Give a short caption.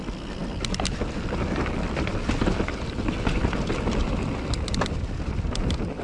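Wind buffeting the ride-along camera's microphone and the tyres of a YT Capra mountain bike rumbling over the trail.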